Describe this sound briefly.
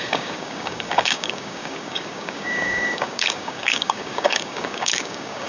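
Close-miked chewing of soft, sticky rice-cake bread filled with cream, with wet mouth clicks and smacks at irregular intervals.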